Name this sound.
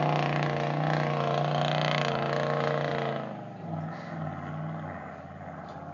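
diesel engine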